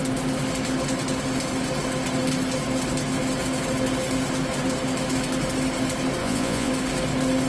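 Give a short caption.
Flux-cored arc welding with CO2 shielding gas on a vertical 3G joint: a continuous, even crackling sizzle from the arc, with fine spatter ticks. A steady hum runs underneath.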